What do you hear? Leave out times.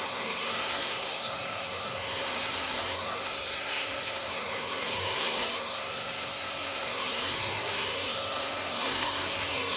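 Brush cutter's small engine running steadily while mowing tall para grass, its pitch wavering slightly.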